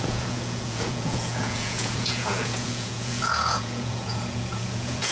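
Crow cawing played as a phone ringtone: a few short harsh caws, the loudest about three and a half seconds in, over a steady low hum.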